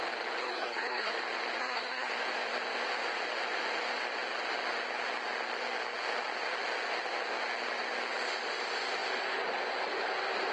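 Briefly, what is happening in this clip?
Eton FR250 radio's speaker giving out steady shortwave static while the dial is tuned between stations, with a few faint steady hum tones in the hiss and no station coming through clearly.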